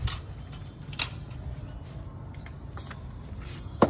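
Stacked cooked rotis being lifted and shuffled by hand: a few light, crisp taps and rustles, three of them sharper, over a steady low background rumble.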